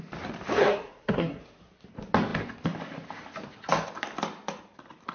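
Hard plastic tool case sliding out of a cardboard box and being set down, with a string of thunks and scrapes. About three and a half seconds in comes a sharp click as its metal latch is snapped open.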